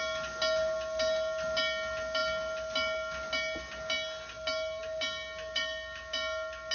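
Norfolk & Western J-class No. 611 steam locomotive standing with steam up: evenly spaced hissing puffs a little under twice a second over a steady high whine.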